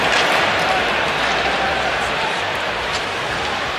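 Hockey arena crowd murmur carried on the game broadcast, a steady wash of noise that eases slightly, with a faint click or two from the ice.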